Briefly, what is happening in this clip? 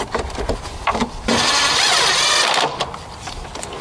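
Plastic engine cover knocking and scraping as it is slid onto its mounting hooks over the engine.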